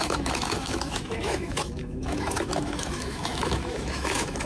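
Koala biscuit snack packaging crinkling and rustling in irregular bursts as it is handled and opened by hand.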